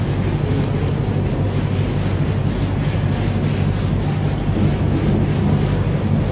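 A duster wiping a whiteboard, rubbing back and forth in quick, even strokes that give a steady scrubbing hiss. A low steady hum runs underneath.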